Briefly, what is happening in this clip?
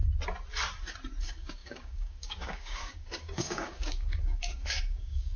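A ring of keys jangling and clicking as someone sorts through them for the right key to unlock a door.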